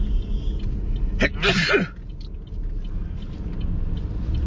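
A man sneezes loudly once, about one and a half seconds in, over the steady rumble of the car inside the cabin.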